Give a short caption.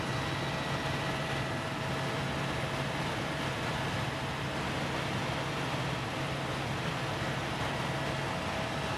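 Helicopter in cruise flight heard from inside the cabin: a loud, steady drone with a low hum and thin, faint high whining tones, unchanging throughout.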